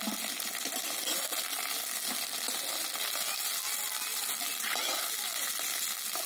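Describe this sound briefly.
Okra frying in hot mustard oil in a steel kadai, a steady sizzle, while a metal spatula scrapes and taps against the pan as the fried pieces are lifted out.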